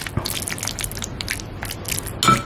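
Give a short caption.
A metal spoon stirs marinated pork slices in a glass bowl: soft wet stirring with a few sharp clinks of the spoon against the glass.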